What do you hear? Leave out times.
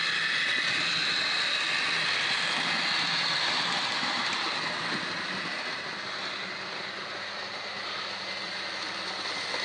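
Hornby OO gauge model locomotive (Henry) running along model railway track pulling coaches, its motor and wheels making a steady mechanical running sound.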